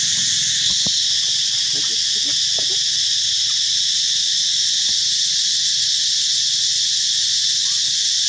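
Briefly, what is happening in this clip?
Loud, steady chorus of insects buzzing without a break.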